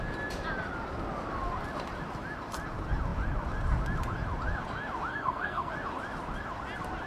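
Emergency vehicle siren: a slow wail that rises and falls, then switches to a fast yelp of about three cycles a second.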